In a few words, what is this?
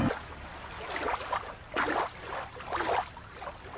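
water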